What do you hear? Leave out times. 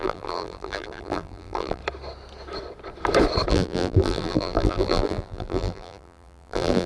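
Scraping and crackling as rubbish is picked up and handled among dry undergrowth close to a body-worn camera.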